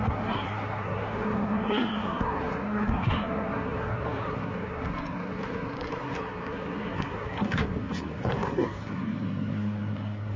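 Steady low mechanical hum, like a nearby engine or motor running, with a few scattered knocks and thumps from someone moving across an asphalt-shingled roof and dropping down onto grass; a quick cluster of thumps comes about eight and a half seconds in.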